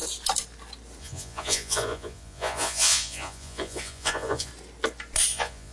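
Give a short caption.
Scattered light clicks and ticks of a half-inch breaker bar and socket shifting on the tight intake cam phaser bolt of a VW 2.0L engine as it is strained against.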